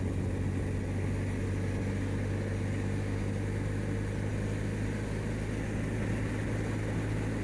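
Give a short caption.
BMW R1200RT's boxer-twin engine running steadily as the motorcycle cruises, with a steady rush of wind and wet road noise over it.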